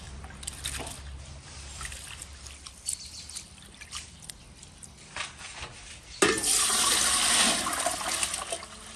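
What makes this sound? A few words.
water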